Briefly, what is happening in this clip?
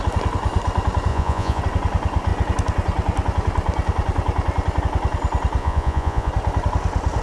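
Royal Enfield Himalayan's single-cylinder engine running with an even, steady beat.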